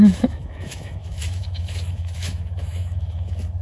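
A short voice sound in the first half-second, then a steady low rumble with faint soft steps on grass.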